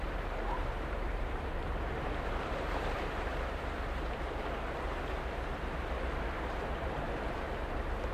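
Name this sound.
waves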